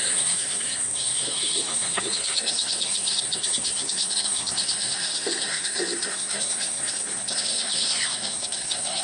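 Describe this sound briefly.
Insects chirping in a harvested rice field: a steady high-pitched buzz.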